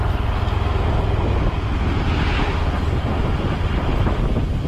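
Steady wind rushing over the microphone of a Honda CT125 motorcycle under way, with engine and road noise underneath.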